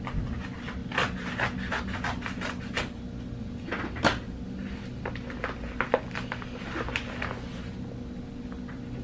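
Cardboard mail package being cut open and handled: a run of irregular clicks, crinkles and knocks, over a steady low hum.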